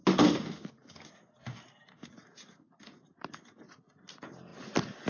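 Handling noise from the recording phone: scattered knocks and scraping rustles, loudest about half a second in and again near the end.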